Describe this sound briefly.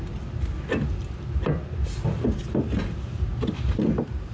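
Irregular metallic clinks and knocks of hand tools on the front suspension of a Toyota Supra as a shock mount bolt is fitted and tightened.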